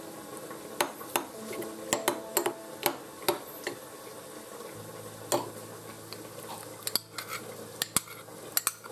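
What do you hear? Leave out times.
Metal spoon stirring and mixing in ceramic bowls, with many sharp clinks and scrapes against the bowl.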